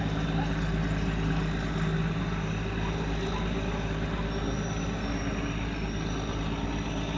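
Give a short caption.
Diesel engine of a small wooden river boat running steadily at an even pitch.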